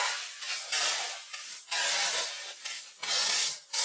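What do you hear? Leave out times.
Metal shovel digging and scraping into stony, gravelly wet ground: an irregular series of grinding scrapes of the blade against stones and soil.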